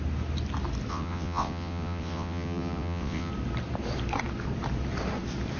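Teething puppy chewing on a raw carrot: irregular crunching bites at an uneven pace.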